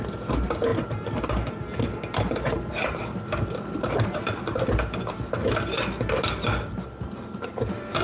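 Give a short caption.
Hand-washing dishes in a stainless steel sink: an irregular run of clinks, knocks and scrubbing as dishware and utensils are handled and scrubbed in the basin.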